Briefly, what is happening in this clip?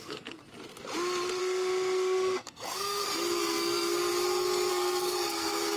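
Electric motors of a radio-controlled model excavator whining steadily as they drive its tracks over a rail and ballast.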